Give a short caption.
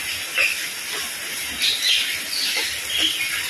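Steady rain falling on paving and leaves, with birds chirping often over it.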